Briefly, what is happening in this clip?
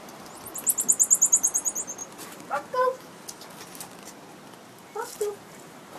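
Marmoset twittering.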